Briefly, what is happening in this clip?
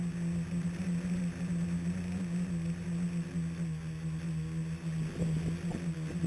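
A scratch-built tricopter's motors and propellers humming steadily in flight, heard from the camera mounted on the craft.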